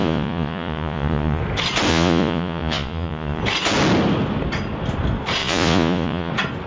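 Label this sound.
autocannon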